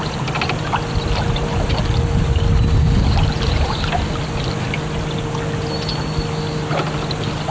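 Water lapping and trickling against a small boat's hull, over a small outboard motor running steadily at low speed. The lapping swells briefly two to three seconds in.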